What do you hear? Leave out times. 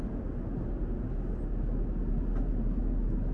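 Steady in-flight cabin noise inside an Airbus A380-800: a continuous low rumble of airflow and engines.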